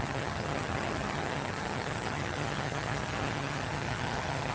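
Shallow creek water running over rocks, a steady rushing hiss with a low rumble underneath.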